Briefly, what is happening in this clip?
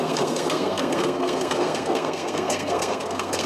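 Forage chopper (chaff cutter) running and chopping fresh napier grass.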